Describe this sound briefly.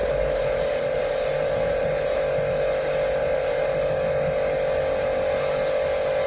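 Pressure washer running with a constant, steady hum while its jet sprays water onto a car's body.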